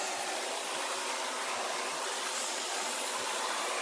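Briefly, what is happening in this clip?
Cordless stick vacuum cleaner running steadily, its motor giving a constant loud rushing hiss as the brush head is drawn over a minipig's bristly coat.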